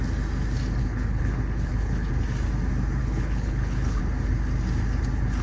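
Steady low hum inside a parked car's cabin, with the engine idling.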